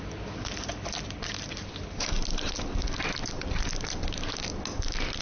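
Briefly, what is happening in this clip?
Wooden spatula stirring and folding a thick, sticky chocolate and Marie biscuit mixture in a pan, with irregular crunching and sticky clicking as the biscuit pieces are pressed and turned.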